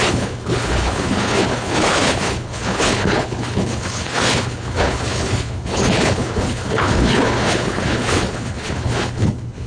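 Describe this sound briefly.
Cloth rustling and swishing again and again at an uneven pace as a feather pillow insert is pushed and worked into a fabric pillow cover.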